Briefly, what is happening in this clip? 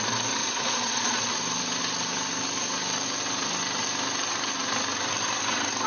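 AIP-10 perga-extraction machine running steadily, beating frozen bee-bread comb cuttings apart as they are fed through its hopper.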